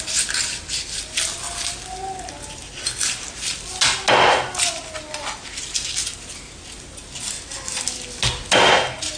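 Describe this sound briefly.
Chinese cleaver chopping through a roast chicken onto a wooden cutting board.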